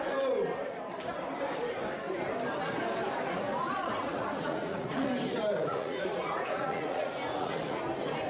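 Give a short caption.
Audience chatter: many people talking at once in a large hall, a steady murmur of overlapping voices.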